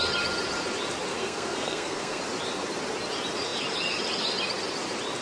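Steady outdoor background noise with faint bird chirps now and then.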